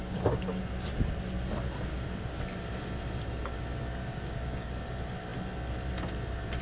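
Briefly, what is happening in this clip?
Boat's outboard motor idling with a steady low hum, with a few short knocks and clicks scattered over it.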